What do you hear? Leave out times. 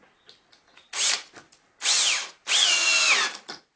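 Knocks and clicks of pine boards and spring clamps being handled on a workbench.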